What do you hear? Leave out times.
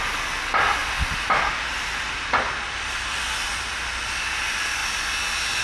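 Steel scaffolding being dismantled.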